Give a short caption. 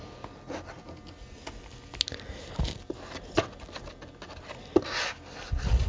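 Plastic spreader scraping and rubbing over a canvas, spreading a wet white acrylic base coat.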